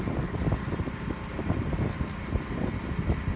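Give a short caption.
Hero motorcycle engine running steadily while riding, heard from the rider's seat with wind rumbling on the microphone.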